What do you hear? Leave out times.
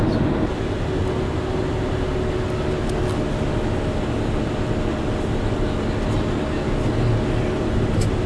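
Steady road and engine noise of a moving car heard inside its cabin, with a constant low hum.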